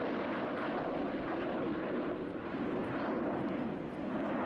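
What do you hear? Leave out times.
Three Panavia Tornado jets, each powered by two RB199 turbofans, passing close overhead in formation: a loud, steady jet roar.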